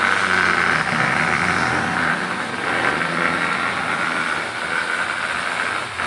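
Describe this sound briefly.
Bachmann HO scale model freight train running on its track: the locomotive's small electric motor whines steadily while the wheels click over the rail joints.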